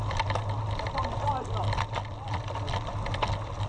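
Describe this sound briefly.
Steady wind rumble on a bike-mounted camera's microphone as a mountain bike rolls down a rough dirt road, with frequent knocks and rattles from the bike over the bumps.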